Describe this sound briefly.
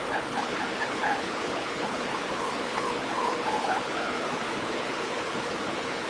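Pembroke Welsh Corgi puppies giving faint, high little squeaks over a steady hiss while they eat mush from a dish.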